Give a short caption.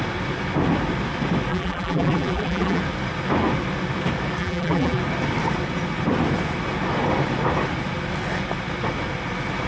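Running sound inside a JR Central 313 series electric train car: the wheels knock over track joints at irregular intervals above a steady running noise, with the air conditioning loud.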